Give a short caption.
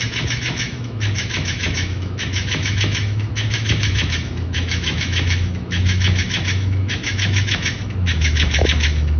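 Electric flopping-fish cat toy running.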